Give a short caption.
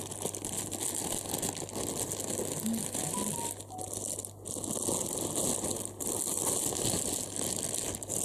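Clear plastic bag crinkling continuously as hands handle it and work it off a stuffed toy.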